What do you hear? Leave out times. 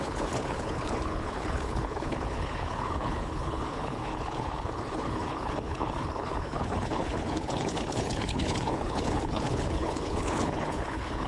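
Fat bike's 4.8-inch-wide Maxxis Colossus tyres rolling over loose gravel and rock, a steady rushing rumble with scattered clicks and rattles, mixed with wind buffeting the microphone.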